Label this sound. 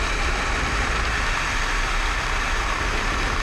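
wind noise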